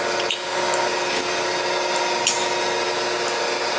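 Thompson hydraulic surface grinder running: a steady hum from the spinning wheel and the hydraulic table drive, with a sharp clack twice, about two seconds apart, as the reciprocating table reverses against its stops. The wheel is being fed down slowly toward the platen, on the point of touching off.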